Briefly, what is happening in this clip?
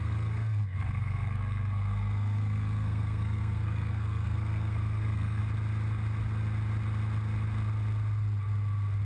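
Motorcycle engine running at a steady speed on the move, a low even drone with little change in pitch.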